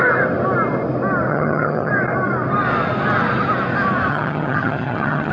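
A flock of crows cawing, many short calls overlapping one another without a break, over a steady background noise.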